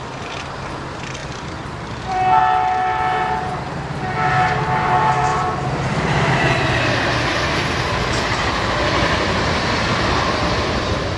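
Train horn sounding two blasts, each a chord of several steady tones, about two and a half and four and a half seconds in. Then the rising rush and rumble of the train passing close by.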